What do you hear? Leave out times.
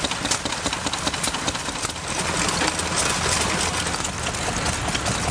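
Several vintage stationary engines running together, a steady low chugging mixed with irregular sharp clicks and knocks.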